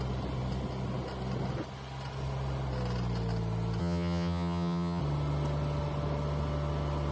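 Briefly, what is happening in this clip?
Engine of a small wheeled manure scraper running steadily while it pushes slurry along a concrete alley.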